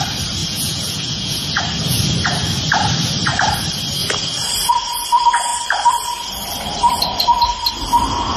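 Rainforest night chorus: insects drone high and steady, short falling chirps repeat through the first half, and from about five seconds in a pulsing call holds at one pitch.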